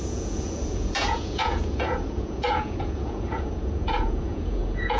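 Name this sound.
chopsticks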